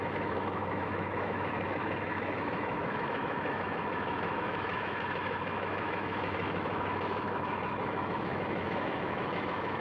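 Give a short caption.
Freight train rolling along the rails with continuous wheel clatter.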